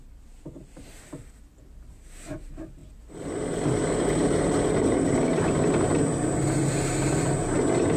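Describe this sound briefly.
Scattered knocks and clunks as a wooden block is set down and a steel machine vise is placed on a cast-iron drill press table.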